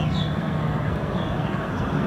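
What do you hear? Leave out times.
Steady wind rushing over the microphone on an open clifftop, with a low steady hum underneath and a few short, high bird chirps scattered through.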